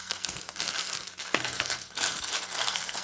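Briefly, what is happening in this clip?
Crinkling and rustling of a diamond-painting canvas's clear plastic film and plastic bags of rhinestones as they are handled and rolled up, a steady crackle of many small clicks.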